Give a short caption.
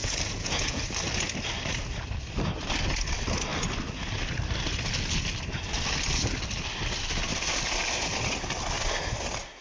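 Downhill mountain bike running fast down a wet, muddy trail: a steady rush of tyre and air noise, with the bike rattling and knocking constantly over the rough ground.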